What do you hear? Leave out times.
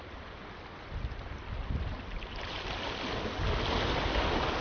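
Sea waves washing against a rocky shore, with wind buffeting the microphone.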